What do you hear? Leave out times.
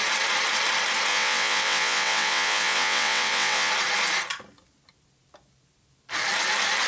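Motor of a cheap plastic mini sewing machine running at speed while winding a bobbin: a short burst.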